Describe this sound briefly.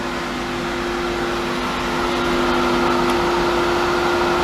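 Hayward Super Pump VS variable-speed pool pump running steadily at about 3,000 RPM, moving water through 2-inch plumbing: a steady motor hum with constant tones over a whirring noise.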